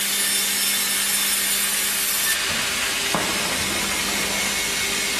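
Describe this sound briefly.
A band sawmill cutting through a log on its carriage, with the debarker liner scoring a line through the bark just ahead of the band saw blade.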